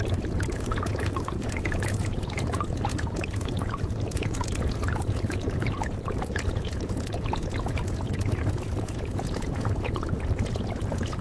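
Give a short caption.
Liquid in a cauldron bubbling continuously over a low steady rumble, with many small crackles and pops of a wood fire scattered through it.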